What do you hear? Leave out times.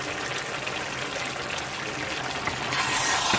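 Pot of matembele stew bubbling steadily on the hob.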